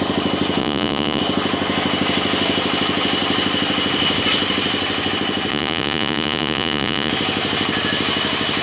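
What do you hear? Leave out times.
Large vertical band saw running steadily: a continuous mechanical drone with a steady high whine on top.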